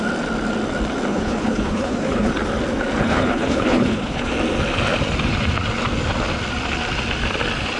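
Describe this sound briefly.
Mountain bike descending a dirt trail.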